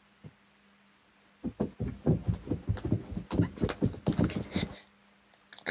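Quick, heavy thudding steps on the floor right beside a camera lying on it, several a second, for about three seconds. Near the end comes a loud burst of rubbing and handling noise as the camera is grabbed.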